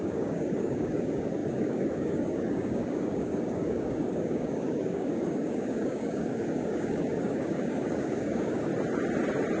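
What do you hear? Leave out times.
Steady roar of ocean surf breaking on the beach, mixed with wind rumbling on the microphone, swelling slightly a couple of times.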